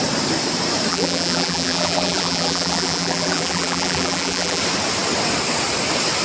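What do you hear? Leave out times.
Rushing river water pouring over rocks, a steady even rush.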